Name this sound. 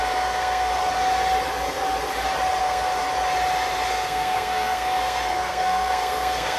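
hair dryer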